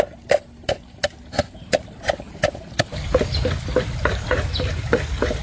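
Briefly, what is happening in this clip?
Wooden pestle pounding chilies, garlic and rock salt in a wooden mortar.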